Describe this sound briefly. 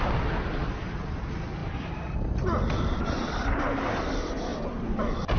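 Jet engine noise of F/A-18 fighters flying low and fast: a loud, dense rush with a deep rumble.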